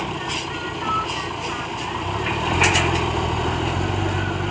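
Dump truck's diesel engine running, dropping back briefly and then picking up again as the truck pulls forward from its dumped load of dirt, with a few sharp knocks.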